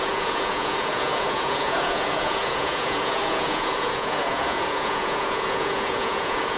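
Steady, even hiss with a faint steady hum underneath, unchanging throughout.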